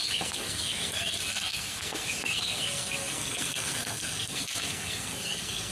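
Water trickling and dripping off a lifted fishing net into the canal, with birds chirping. A few sharp clicks sound through it, the loudest about four and a half seconds in.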